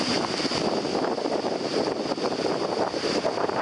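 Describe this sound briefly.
Wind buffeting the camera microphone over the wash of shallow surf, with a steady high-pitched tone underneath.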